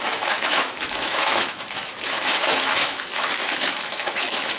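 Siberian husky tearing open a gift-wrapped present with its mouth: irregular crinkling, rustling and ripping of wrapping paper.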